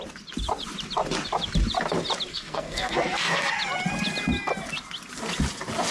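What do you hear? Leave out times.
Chickens clucking.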